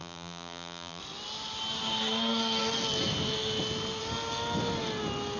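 Propeller motor of a small radio-controlled Depron foam flying wing, a steady whine of several tones that grows louder to a peak about two and a half seconds in and then fades as the model passes.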